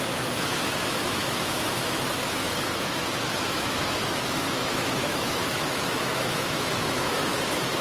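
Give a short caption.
Heavy rain pouring steadily onto a paved courtyard and potted plants: a dense, even hiss that holds at one level.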